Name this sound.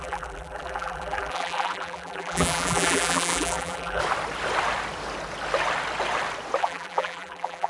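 water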